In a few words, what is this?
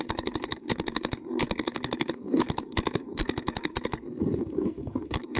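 paintball marker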